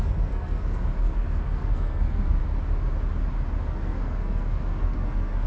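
Steady low outdoor rumble, deep and unbroken, with no distinct event standing out.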